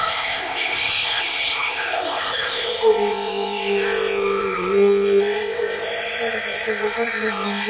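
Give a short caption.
Compact trim router running at high speed, its whine dropping in pitch as the bit bites into the pine and rising again as the load eases.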